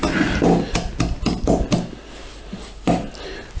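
Wooden spoon knocking and scraping against a glass mixing bowl, irregular strokes of creaming butter and sugar together by hand.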